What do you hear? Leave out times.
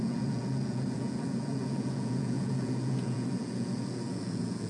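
Eizan Ropeway cable car cabin heard from inside.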